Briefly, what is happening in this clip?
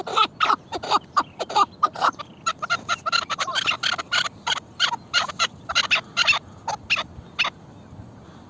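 Chukar partridges calling.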